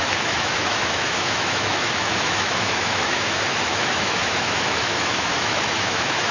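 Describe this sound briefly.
Steady rain, an even hiss that holds the same level throughout.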